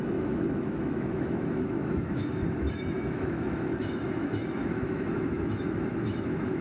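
Muni PCC streetcar 1159 under way, heard from inside the car: a loud, steady running noise with a constant low hum, and a few sharp clicks over the middle few seconds.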